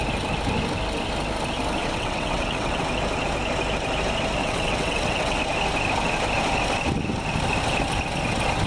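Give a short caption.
Scania R420 truck's diesel engine idling steadily, with a constant high hiss over the rumble.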